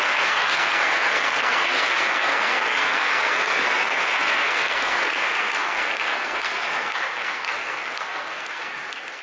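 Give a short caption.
Audience applauding steadily.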